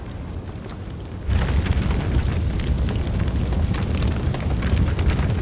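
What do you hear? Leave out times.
Low rumbling ambience.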